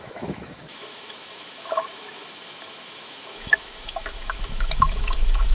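Pike being unhooked with pliers, giving low handling knocks and rustles for about a second. Then the sound of an underwater camera: near quiet with a few small clicks, and from about two-thirds of the way through a low water rumble on the submerged housing builds up and grows loud.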